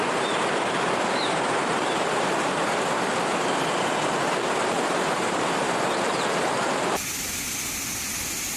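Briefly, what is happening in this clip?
Steady rush of flowing river water with birds chirping over it.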